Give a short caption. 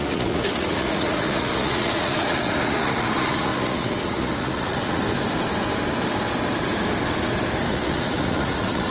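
Bizon Z056 combine harvester running steadily under load while harvesting wheat: its six-cylinder diesel engine and the header and threshing machinery make a loud, even drone, heard from the operator's platform.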